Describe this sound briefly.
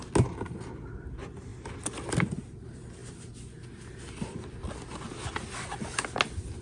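Folded quilting fabric being handled and slid into the pockets of an accordion file folder: soft rustling and scraping with a few sharp clicks.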